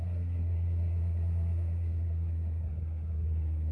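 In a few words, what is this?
car engine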